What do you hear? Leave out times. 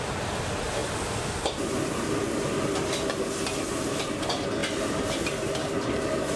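Metal spatula scraping and clanking against a steel wok as rice noodles for pad thai are stir-fried, over a steady hiss of frying.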